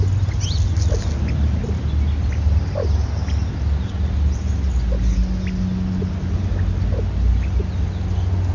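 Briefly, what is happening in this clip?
California quail pecking birdseed off the ground close by: soft, irregular ticks and scratches over a steady low rumble, with a few faint high bird chirps.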